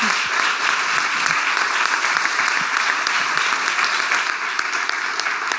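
Audience and panel applauding: a dense, steady patter of many hands clapping.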